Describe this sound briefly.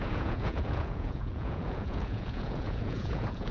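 Wind buffeting the microphone of a camera on a moving mountain bike, over a constant clatter of tyres and frame rattling across a loose gravel road, with many small knocks.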